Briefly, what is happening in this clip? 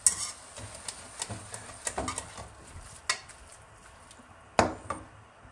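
Metal kitchen tongs tossing spaghetti in a frying pan, clicking and scraping irregularly against the pan, over a light sizzle.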